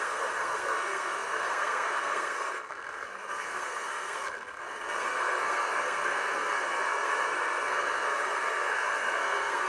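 Static hiss from a software-defined radio receiver on the 2-metre amateur band as it is tuned across the band. The hiss is steady but dips briefly twice, about two and a half and four and a half seconds in.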